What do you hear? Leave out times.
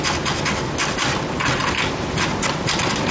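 Fingers pressing and tamping loose potting substrate into the cells of a plastic seedling plug tray: faint, irregular gritty scratching and crackling.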